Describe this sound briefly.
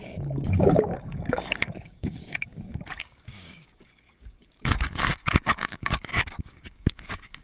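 Water against a waterproof action-camera housing.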